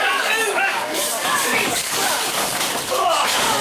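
A wrestler's body hitting the ring canvas with a slam, among shouting voices from the crowd around the ring.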